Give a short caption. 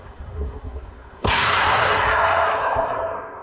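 Scattered patters and splashes as debris and water fall back after a Tannerite blast. Later comes one sharp rifle shot.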